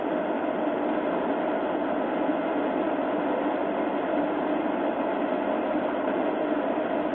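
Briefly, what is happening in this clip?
Steady, unchanging hiss with a low hum on a police dashcam's audio, with no change from start to finish.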